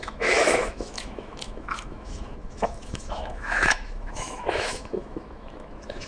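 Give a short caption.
Close-miked eating: biting and chewing with wet mouth clicks and smacks, broken by several longer sucking or slurping sounds.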